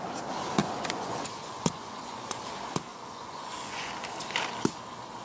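Small stainless knife (Mora Eldris) knocking and scraping against weathered wood: several sharp knocks at irregular intervals with short scratchy scrapes between them.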